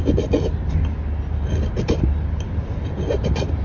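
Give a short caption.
Tracker knife blade shaving curls off a stick of fatwood for kindling.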